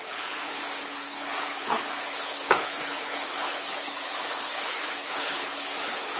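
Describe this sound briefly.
Vacuum cleaner running steadily with a hum and a hiss as its wand and brush attachment are run over a dog's coat.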